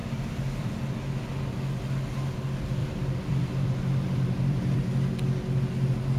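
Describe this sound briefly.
Boat diesel engines droning steadily in a low, even hum, with a faint wash of water and wind over it.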